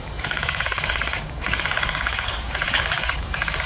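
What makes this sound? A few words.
airsoft gun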